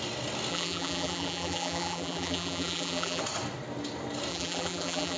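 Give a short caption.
Wood lathe running with a steady motor hum while a burl bowl blank spins.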